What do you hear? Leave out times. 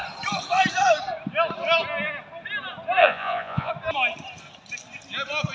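Men's voices of football players and spectators calling out during play, with scattered faint knocks underneath.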